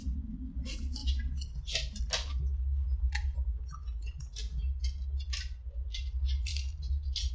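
Paper sandwich wrapper crinkling as a fried chicken sandwich is handled, in short, irregular crackles about twice a second, over a steady low hum.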